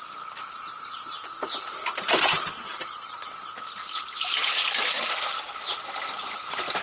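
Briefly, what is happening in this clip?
Irregular rustling, scuffing and a few sharp knocks from a person moving about on gravel and handling a garden hose, over a steady faint hiss.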